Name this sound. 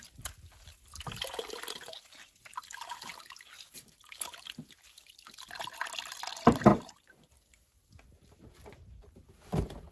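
dripping water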